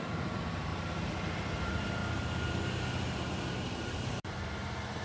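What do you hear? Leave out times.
Caterpillar D11R bulldozer's V8 diesel engine running, a heavy steady rumble.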